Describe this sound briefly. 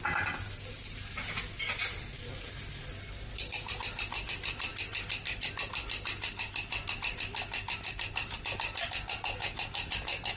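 Butter sizzling as it melts in a hot iron pan.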